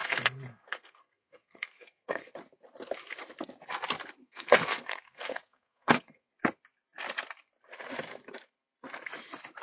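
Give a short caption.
Irregular rustling and crinkling with a few sharp clicks and knocks, as things are handled.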